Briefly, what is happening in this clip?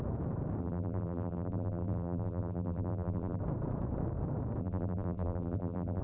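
Wind rushing over the microphone of a handlebar-mounted camera on a road bike ridden at speed.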